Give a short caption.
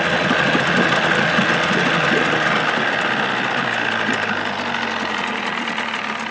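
1979 Evinrude 35 hp two-stroke outboard motor running out of the water, its hood lined with sound-deadening mat.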